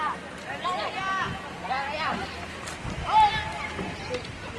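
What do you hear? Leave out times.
Players and coaches shouting across a football pitch.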